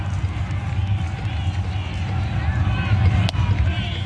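Steady murmur of a ballpark crowd on a baseball broadcast, with one sharp pop about three and a half seconds in: a pitch smacking into the catcher's mitt.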